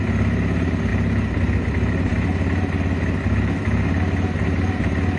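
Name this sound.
ATV engine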